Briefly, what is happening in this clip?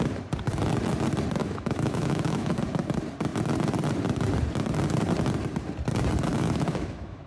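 Daylight fireworks barrage: a dense, almost unbroken run of rapid bangs from aerial shells bursting in quick succession, with only a few brief lulls.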